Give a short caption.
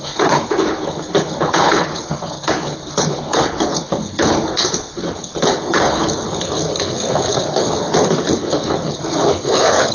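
Battery-powered weasel ball cat toy, a motorized ball trailing a furry tail, whirring steadily as it rolls over a hardwood floor, with many irregular clicks and knocks as it bumps about and is batted.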